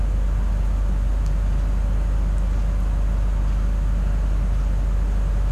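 Steady low rumble of background hum with a faint higher tone, unchanging throughout.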